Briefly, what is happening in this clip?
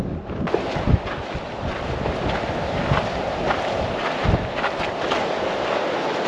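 Footsteps on a rocky, stony trail with wind noise on the microphone.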